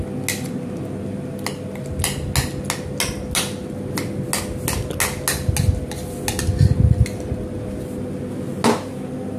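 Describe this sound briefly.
Metal spoon stirring and mashing tofu and egg in a plastic bowl, tapping against the bowl in irregular flurries of sharp clicks with short pauses between.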